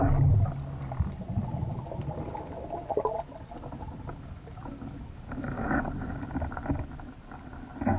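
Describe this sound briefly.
Muffled underwater sound.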